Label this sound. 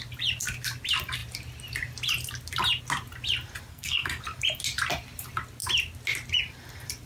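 duckling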